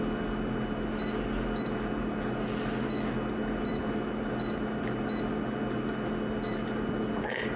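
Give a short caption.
Short high beeps from a photocopier's touchscreen as its on-screen buttons are pressed, about fourteen at irregular intervals, over the machine's steady low hum.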